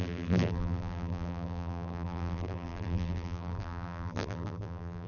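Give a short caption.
Skateboard wheels rolling on a concrete skatepark surface, a steady low rumble.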